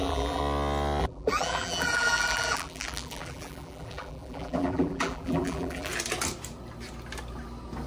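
Countertop vacuum sealer's pump motor running steadily, cutting off abruptly about one and a half seconds in. A brief rising whine follows, then scattered clicks and knocks of handling plastic.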